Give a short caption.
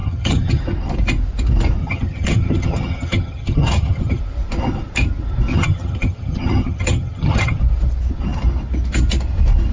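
Irregular light metallic clicks and ticks as the brass valve head is unscrewed by hand from the neck of an aluminium CO2 fire extinguisher bottle.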